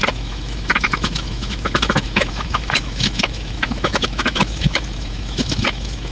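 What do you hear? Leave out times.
Kitchen knife chopping plums on an end-grain wooden chopping board.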